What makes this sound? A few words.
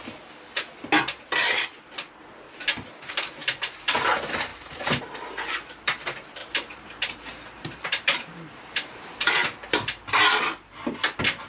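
trowel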